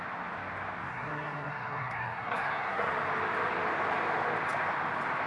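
Steady outdoor background hiss with no distinct events, growing a little louder about two seconds in.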